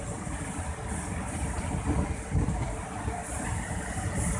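Indian Railways passenger train rumbling steadily, with a few thumps; the loudest comes about two and a half seconds in.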